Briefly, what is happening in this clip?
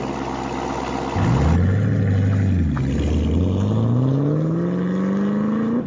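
Gen6 Chevrolet Camaro ZL1's supercharged 6.2-litre V8 through an AWE non-resonated Track Edition cat-back exhaust.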